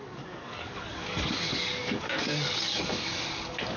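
A glass storm door being opened, its latch and frame giving a few sharp clicks and knocks, over a rising rush of outdoor noise.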